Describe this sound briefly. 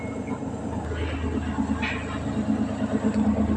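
Caterpillar wheel loader's diesel engine running under load, its pitch rising and falling as it is revved.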